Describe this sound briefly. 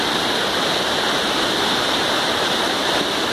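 River in flood: fast, muddy floodwater rushing and churning in a steady, loud, unbroken rush of turbulent water.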